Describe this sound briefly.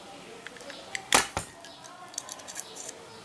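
Metal clicks and clacks of a Stanley hand rivet gun being handled while the spent rivet pin is taken out of its nose.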